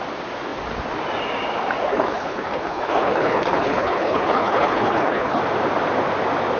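River water running past a grassy bank, a steady rushing that gets louder about three seconds in.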